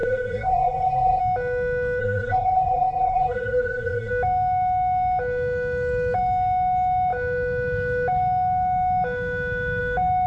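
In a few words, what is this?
crossing siren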